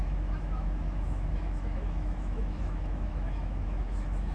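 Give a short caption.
Steady low rumble of a road vehicle's engine and tyres while driving through a road tunnel.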